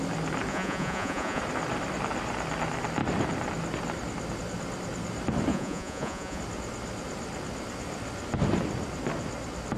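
Distant fireworks shells bursting: four dull booms spread through, the loudest near the end, over a steady background rumble.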